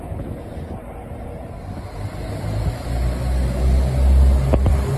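Northern Class 195 diesel multiple unit alongside the platform, its underfloor diesel engine rumbling, the deep rumble swelling about halfway through. A couple of sharp clicks near the end.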